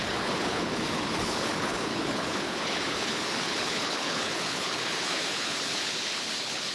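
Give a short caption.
Ocean surf breaking and washing up a sandy beach.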